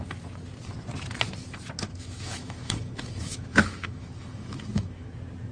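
Sheets of paper being handled and turned over at a lectern, close to its microphone: a run of irregular rustles and crisp clicks, the sharpest snap about three and a half seconds in, stopping about four and a half seconds in.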